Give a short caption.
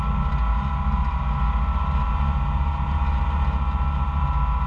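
Koehring 440 dragline's engine running steadily under load while the machine drags and hoists its bucket.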